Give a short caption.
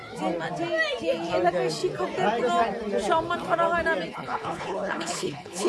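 Several voices talking over one another in close-up chatter.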